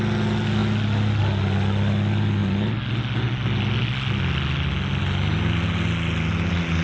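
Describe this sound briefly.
John Deere 4240's six-cylinder turbo diesel running steadily under heavy load while pulling a four-furrow plough through the soil.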